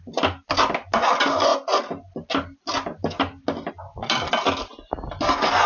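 Metal spoon scraping and knocking against a nonstick kadhai as thick, sugary lemon chutney is stirred, in quick irregular strokes a few times a second.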